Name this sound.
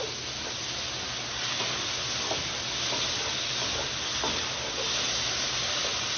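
frying food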